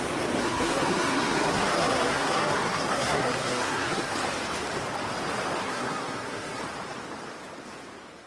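A steady rushing noise that swells about one and a half seconds in, then fades out slowly over the last few seconds.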